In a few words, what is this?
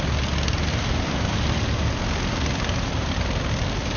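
kart engine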